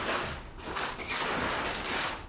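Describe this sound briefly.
Pool table cover being pulled off the table, bunched up and folded by hand: a continuous rustling and crinkling of the cover's material that swells and dips with each handful.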